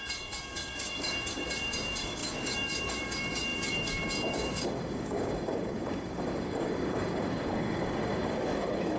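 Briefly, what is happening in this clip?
Fairground kiddie ride train setting off.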